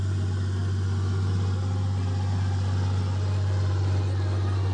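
John Deere tractor's diesel engine running steadily at working revs, a constant deep hum.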